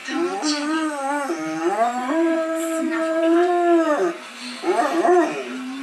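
Vizsla howling: a wavering howl that settles into one long held note, breaking off just before four and a half seconds in, then a shorter quavering howl.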